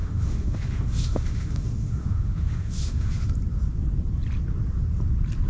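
Wind buffeting the microphone: a steady low noise, with a few faint soft rustles.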